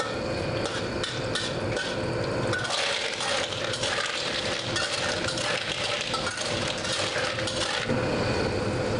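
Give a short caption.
Metal spatula scraping and knocking against a steel wok while clams and garlic are stir-fried in hot oil.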